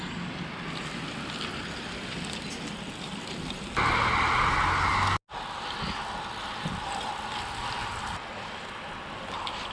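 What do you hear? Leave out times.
Riding a bicycle: steady road and wind noise on the microphone.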